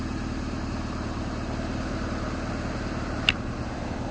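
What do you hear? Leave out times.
Vehicle engine idling steadily, a low even hum.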